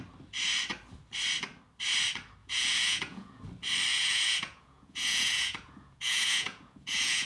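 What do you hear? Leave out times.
A person blowing up a 24-inch latex balloon by mouth.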